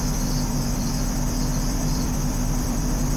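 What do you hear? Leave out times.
Steady background noise: a low hum with a constant high-pitched buzz above it, unchanging throughout.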